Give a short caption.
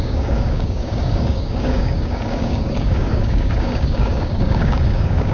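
Mountain bike riding down a rough dirt trail: a steady rumble of wind on the microphone and tyres over the ground, with scattered knocks from bumps.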